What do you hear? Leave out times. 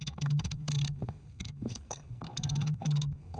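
Hammer tapping a quarter-inch steel gusset plate into position against a trailer's steel channel: many light, irregular metal knocks. A low hum comes and goes underneath.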